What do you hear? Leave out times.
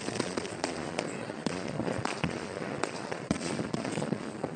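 Many fireworks and firecrackers going off at once: a dense, continuous crackle of overlapping bangs, with a few louder reports standing out.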